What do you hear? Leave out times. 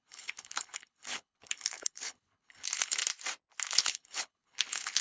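Soft slime squeezed in the fist and kneaded against a countertop.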